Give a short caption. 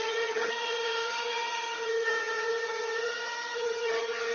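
Compact router with a bearing-guided bit whining at high speed as it trims the edge of a cured epoxy-cast skateboard deck.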